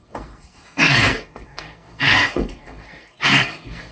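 Heavy, forceful breathing from a man exhausted mid-way through a set of Navy Seal burpees: short, hard exhales about once a second, the loudest near the end with a low thud under it.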